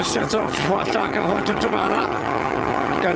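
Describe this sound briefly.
Steady vehicle engine noise.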